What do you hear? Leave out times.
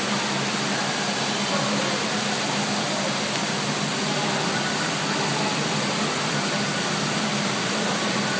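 Steady rush of water pouring out of a water slide's tube outlet and splashing into the pool.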